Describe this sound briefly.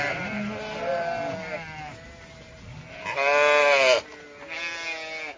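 A flock of sheep bleating, many calls overlapping.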